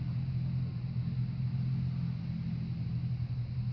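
An engine or motor running steadily with a low, even hum.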